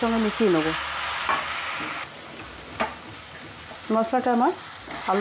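Potatoes in a spiced masala paste sizzling in hot oil in a non-stick kadai, stirred with a silicone spatula that scrapes the pan now and then. The sizzle drops away abruptly a little over halfway through and comes back near the end.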